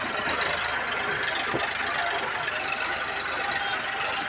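Diesel tractor engines running steadily and hard under load: a John Deere 5310 pulling a stuck Powertrac Euro 50 tractor and its sand-laden trolley out of river sand.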